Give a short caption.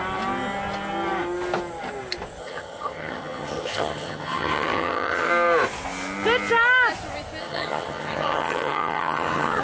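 Calves bawling over and over, with several calls overlapping at different pitches.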